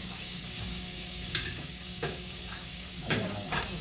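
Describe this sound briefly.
Glass water glasses being handled and unpacked: a handful of short, light clinks and knocks over a steady background hiss.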